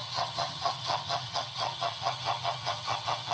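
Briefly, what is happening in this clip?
Model steam locomotive's sound decoder chuffing as the engine pulls away and gathers speed.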